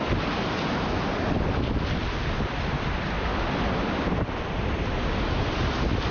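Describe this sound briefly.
Whitewater rapids rushing and churning around a kayak running through them, heard close from the boat, with wind buffeting the microphone.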